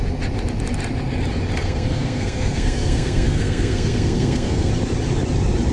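Wind buffeting the microphone, a steady low rumble, with a few faint clicks about half a second in.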